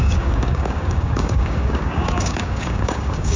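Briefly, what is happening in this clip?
Tennis rally on a hard court.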